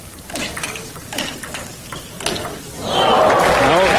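Table tennis rally: a few faint sharp clicks of the celluloid ball off bats and table, then crowd applause swelling up about three seconds in as the point, and with it the set, is won.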